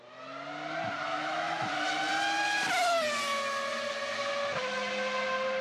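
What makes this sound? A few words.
engine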